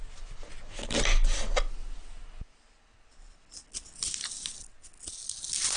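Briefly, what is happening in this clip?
Ripe lady finger banana skins being cut with a kitchen knife and torn away in a series of tearing strokes.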